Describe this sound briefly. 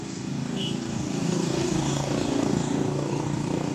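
Street traffic at a busy junction.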